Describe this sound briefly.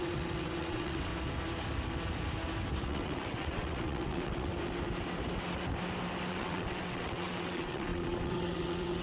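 Onboard sound of a Comer 50cc two-stroke kart engine running at speed, holding a nearly steady high note with slight dips in pitch.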